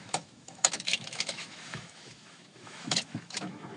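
Car keys jangling, with a few sharp separate clicks as the key goes into the Volkswagen Beetle's ignition lock and is worked, and quiet in between.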